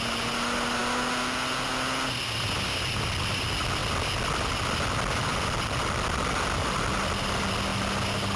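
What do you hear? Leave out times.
Six-cylinder dirt-track race car's engine heard from inside the car.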